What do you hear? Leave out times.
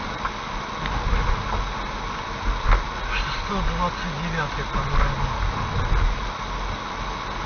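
Car driving steadily along a highway, heard from inside the cabin: constant tyre and road rumble with the engine running underneath.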